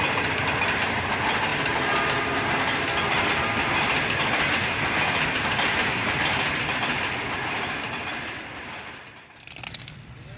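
Passenger train coaches passing close by at speed: a loud steady rush of wheels clattering over the rail joints. It eases off near the end, then cuts abruptly to a quieter background.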